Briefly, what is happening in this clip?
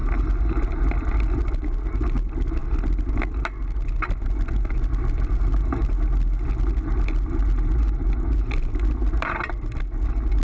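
Steady loud rumble and rattle of a dog scooter's wheels rolling over a gravel road, with a few sharp clicks.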